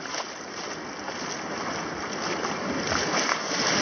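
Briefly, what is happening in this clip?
Small sea waves breaking and washing up a sandy shore at close range, a steady rush of surf that grows louder.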